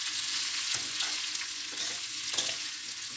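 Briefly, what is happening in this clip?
Oil sizzling in a stainless steel pan while sliced zucchini and potato are stirred with a metal spatula, the spatula scraping and knocking against the pan.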